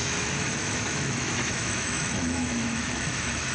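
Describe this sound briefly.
Dump truck engine running with steady road noise, heard from inside the cab while the truck is being driven.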